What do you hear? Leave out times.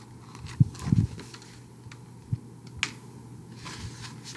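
A hardcover picture book being handled and its paper pages turned: scattered soft rustles and clicks with a few low knocks.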